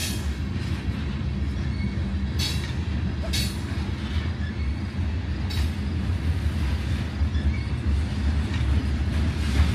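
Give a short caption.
Covered hopper cars of a slow freight train rolling past.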